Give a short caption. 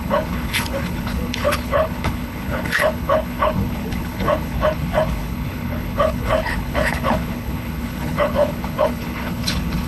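A dog whimpering in short high whines that come in little groups of two or three, again and again. Under it, soft clicks of photobook pages being handled and turned.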